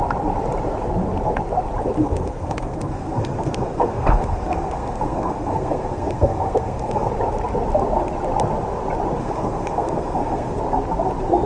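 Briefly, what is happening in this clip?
Underwater ambience picked up by a camera in a waterproof housing: a steady, muffled rumble.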